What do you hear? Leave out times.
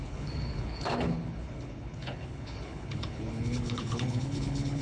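Toothbrush scrubbing rust off the wet steel slide and frame of a 1911 .45 pistol, a rubbing, scratchy sound.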